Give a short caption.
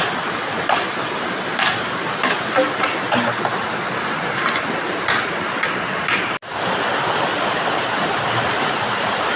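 A stream rushing steadily over stones.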